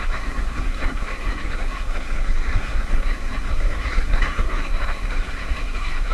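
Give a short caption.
Steady low rumble and rubbing noise from a GoPro camera strapped to a dog, jostled as the dog moves about on the grass.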